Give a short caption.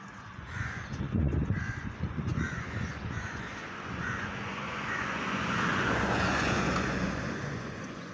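Crows cawing in short calls now and then.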